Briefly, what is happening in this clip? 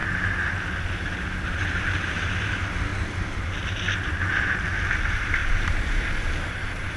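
Riding noise of a fat-tyre mountain bike.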